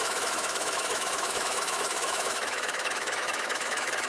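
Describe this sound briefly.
1904 Panhard et Levassor's 3800cc four-cylinder engine running steadily at a standstill, heard close up in the engine bay. Its loudness steps up and down a few times.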